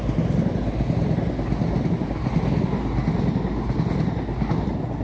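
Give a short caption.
Electric multiple-unit passenger train running past on overhead-wire electrified track.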